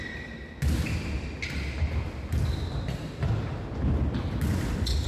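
A jokgu ball being kicked and bouncing on a wooden gym floor, with sharp hits about once a second that echo in the large hall, and short high squeaks of sports shoes on the floor.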